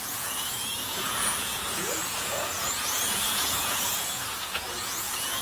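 Slot cars racing on a large banked track, their small electric motors whining in rising and falling sweeps as they pass, about every second and a half, over a steady hiss.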